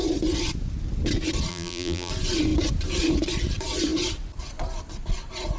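Long metal spatula scraping and stirring onions and tomatoes in a hot black iron kadai, about one stroke every two-thirds of a second over the sizzle of frying; the strokes thin out near the end.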